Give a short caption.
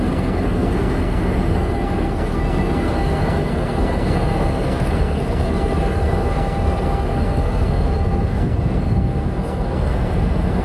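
Pair of CSX diesel-electric freight locomotives, including SD50-2 8542, passing slowly.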